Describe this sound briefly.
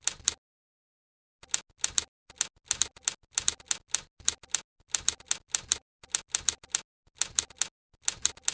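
Manual typewriter typing.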